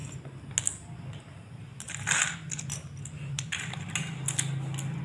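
Loose plastic Lego bricks and minifigures clicking and clattering against each other and the tiled floor as hands sort through them, in irregular sharp clicks. A steady low hum runs underneath.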